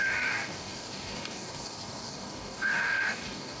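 A crow cawing twice, two single harsh caws about two and a half seconds apart, over a steady faint high hiss.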